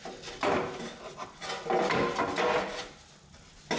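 Metal clunks and rattles as loosened exhaust parts are worked against a garden tractor's front frame: about four separate knocks with quiet gaps between.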